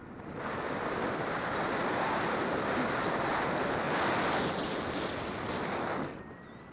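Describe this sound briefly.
Wind noise from the airflow of a paraglider in flight buffeting the camera's microphone: a loud, steady rush that surges and eases off briefly several times.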